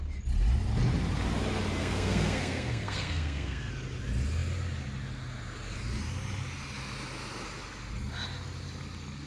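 GMC 2500HD pickup's engine revving in repeated surges, rising and falling, as the two-wheel-drive truck is rocked back and forth to free it from wet sand where it is stuck. The loudest surge comes about half a second in.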